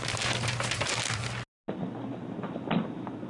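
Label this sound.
cat scratching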